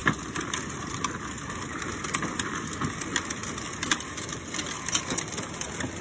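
Ride-on toy Jeep rolling along a concrete sidewalk: steady rolling noise from its hard plastic wheels, with scattered clicks and crunches.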